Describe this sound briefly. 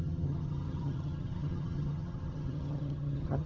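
Jet ski engine running at speed with a steady drone.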